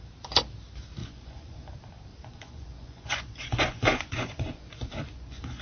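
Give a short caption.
Paper and stationery handled on a desk during diary decorating: scattered taps, rustles and short scrapes.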